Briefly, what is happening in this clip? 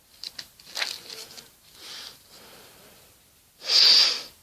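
Clear plastic bag crinkling and rustling in a few short bursts as it is handled.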